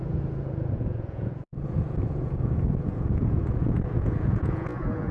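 Royal Enfield Meteor 350's single-cylinder engine running at steady cruising speed on the highway, with wind rumbling on the microphone. The sound drops out completely for an instant about one and a half seconds in, then comes back as a rougher rumble.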